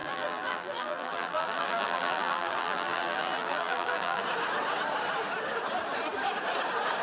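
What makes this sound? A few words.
audience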